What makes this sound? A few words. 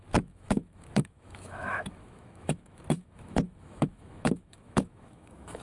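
wood chopping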